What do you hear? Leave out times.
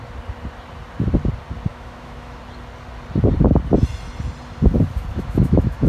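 Irregular soft knocks and rubbing from a wooden half-hull model and a paper template being handled as the template is test-fitted, in clusters, over a steady low hum.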